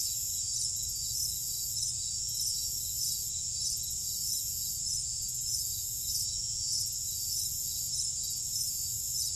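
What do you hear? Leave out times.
Steady, high chorus of night crickets, trilling with a regular pulse.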